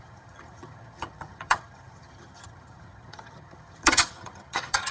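Hand work on a car's headlight assembly and its bolts: a few scattered light clicks, then a louder clatter of quick knocks about four seconds in and a few more just before the end.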